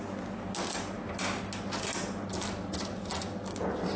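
Irregular sharp clicks and light metallic taps, about seven of them, from small metal fittings being handled while an IR liquid cell is put back together by hand.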